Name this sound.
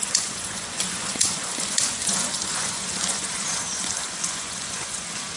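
bicycle tyres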